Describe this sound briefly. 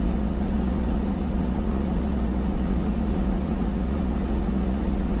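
An engine running steadily at one unchanging speed: a constant low hum with no revving or changes in pitch.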